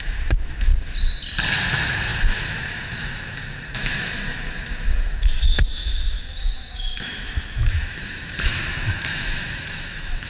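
Volleyball being played in a gym hall: several sharp hits of hands on the ball, the clearest about five and a half seconds in as the ball is set overhead, with short high squeaks and rustling between the hits.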